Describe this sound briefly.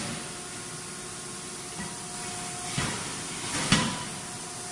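CNC die forging hammer striking a glowing-hot steel auto part, about a dozen sharp blows at uneven intervals, some in quick pairs. A steady machinery hum and hiss runs underneath.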